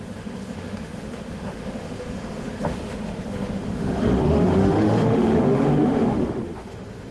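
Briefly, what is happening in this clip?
ZIU-9 trolleybus straining to pull out of a snow drift: a rumble from its electric drive and tyres in the snow.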